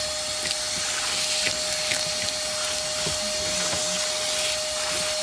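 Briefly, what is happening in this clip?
Stanley 4.5-gallon wet/dry shop vacuum running at full speed, a steady motor whine over a rush of air through the hose, with scattered small clicks as the nozzle picks up crumbs from the car's floor carpet.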